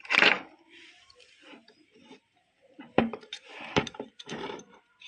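Irregular metal clinks, knocks and scrapes as a clutch wheel is worked onto the cast-iron clutch assembly of a Juki bartack sewing machine with a bent metal rod, with sharp knocks about three and four seconds in.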